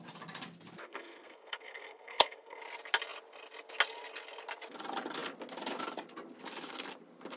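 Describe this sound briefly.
Epoxy gluing work: a wooden stir stick scraping around a plastic mixing cup as resin and hardener are mixed, and a plastic spreader scraping epoxy across plywood.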